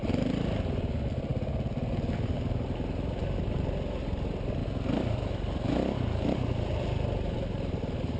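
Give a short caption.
2010 KTM 450 XC-W dirt bike's single-cylinder four-stroke engine revving up and down under throttle as it is ridden up a rocky trail.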